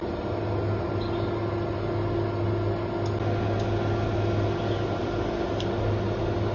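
Steady electric hum of a kitchen appliance's fan motor, running without change, with a constant low drone and a steady higher tone over a soft whoosh of air.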